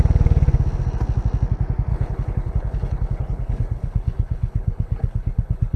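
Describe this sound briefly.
Royal Enfield Meteor 350's single-cylinder engine under way.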